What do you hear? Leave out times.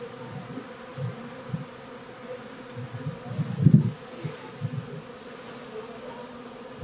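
Honey bees buzzing around an open hive, a steady hum.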